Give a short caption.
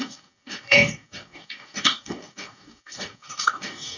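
A person chewing food close to the microphone.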